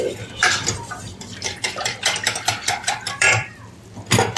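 Wire whisk stirring a milk and starch mixture in a stainless steel saucepan, its wires ticking and clicking rapidly and unevenly against the pan, with a louder clatter near the end.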